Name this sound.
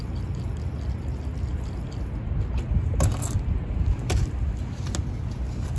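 handling noise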